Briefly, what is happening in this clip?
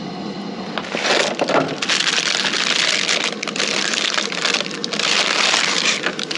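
Plastic packaging crinkling and crackling as a stack of hard taco shells is unwrapped and handled.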